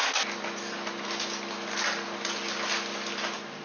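Plastic food tray of raw chicken wings being handled: a few crackly clicks at the start and a single light knock about two seconds in, over a steady low electrical hum.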